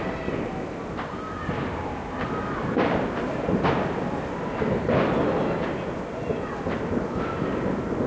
new years eve churchbells+fireworks at midnight+people+atmospheric sounds outdoors 001
new years eve outdoors at midnight: church bells, fireworks, people
ambiance, ambience, ambient, atmo, atmos, atmosphere, background, background-sound, bells, church, field-recording, fireworks, midnight, new-years-eve, outdoor, outdoors, people, ringing, soundscape